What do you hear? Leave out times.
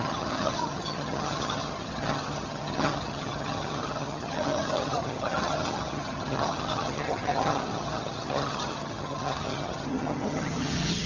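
Military truck engine running at idle, a steady low rumble, under indistinct voices talking.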